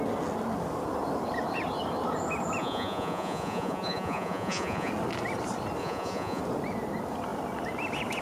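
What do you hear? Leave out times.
Steady background hiss with brief high bird chirps and calls scattered through it.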